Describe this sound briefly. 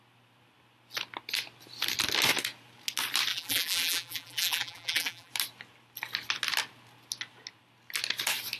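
A large folded paper instruction leaflet rustling and crinkling as it is handled and folded, in a long run of short, sharp crackles.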